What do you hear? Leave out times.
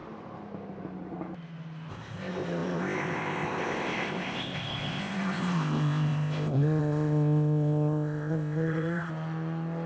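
Rally cars at full throttle on a tarmac stage, one after another, among them a Porsche 911: engines revving up through the gears with repeated upshifts. The sound changes abruptly several times as one car gives way to the next.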